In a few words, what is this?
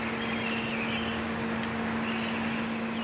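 bird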